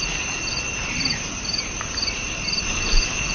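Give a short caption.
Crickets and other insects.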